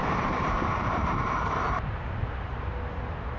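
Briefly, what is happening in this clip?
Regional passenger train running through the station, growing louder as it approaches and passes close by, with a steady whine over the rumble.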